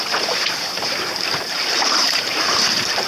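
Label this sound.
water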